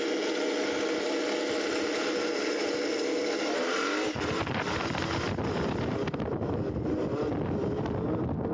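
Electric dirt bike under way, its motor and drivetrain giving a steady whine of several pitches. From about four seconds in, a low rushing rumble of wind on the microphone takes over and the whine fades.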